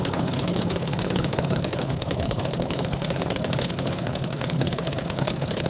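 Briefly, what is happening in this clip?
A small dragster's engine idling steadily.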